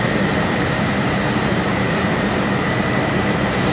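Steady machinery noise: an even hiss over a low hum with a faint, constant high whine, unchanging in level.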